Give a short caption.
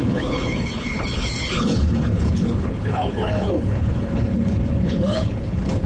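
Open-sided tour tram running, a continuous low rumble heard from on board, with passengers' voices over it.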